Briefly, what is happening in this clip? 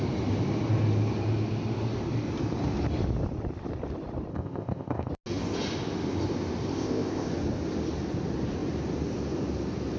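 Berlin U-Bahn train pulling out of an underground station.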